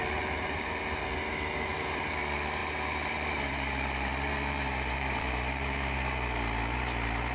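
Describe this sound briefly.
Diesel engine of a backhoe loader with a front snow plough blade, running under load as it pushes snow.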